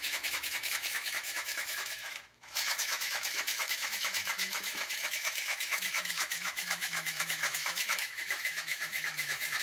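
Cocktail shaker being shaken hard: a fast, steady rattle that stops for a moment about two seconds in, then carries on.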